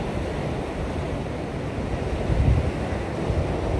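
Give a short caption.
Ocean surf washing against shoreline rocks, a steady rushing, with gusts of wind buffeting the microphone in low, uneven rumbles.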